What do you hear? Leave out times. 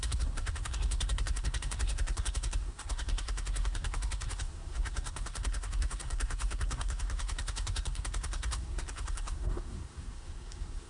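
A felting needle poking wool down through the backing into a dense foam mat, sped up into a fast, continuous run of light taps with a low thud under each.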